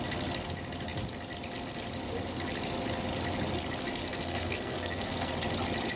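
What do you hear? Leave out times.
Steady hum of a ship's onboard machinery (engine or generator plant).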